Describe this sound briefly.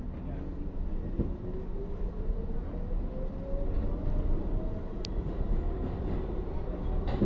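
R62A subway car pulling out and accelerating.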